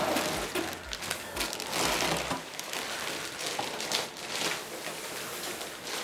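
Clear plastic poly bag crinkling and rustling as a bagged backpack is slid out of a cardboard box and laid down, busier in the first couple of seconds and quieter after.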